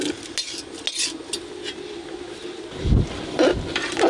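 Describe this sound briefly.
Metal spatula scraping and tapping against a metal wok as spiced rice is emptied into an aluminium cooking pot, with a few sharp clinks.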